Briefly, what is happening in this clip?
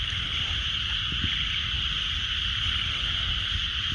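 Outdoor ambience: a steady high hiss over a low rumble of wind on the microphone.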